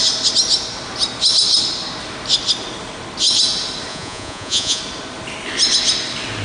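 Barn swallow nestlings chirping from the nest in short high-pitched bursts, about six over a few seconds. A dull thump near the end.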